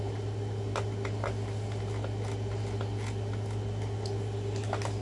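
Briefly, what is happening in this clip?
A few faint clicks and scrapes of a small screwdriver working stubborn screws on a plastic toy car's battery cover, over a steady low hum.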